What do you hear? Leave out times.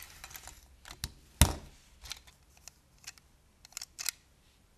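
LEGO bricks clicking as they are pressed and snapped onto a model by hand: irregular, sharp plastic clicks, a few louder snaps, and a couple of short stretches of pieces being handled.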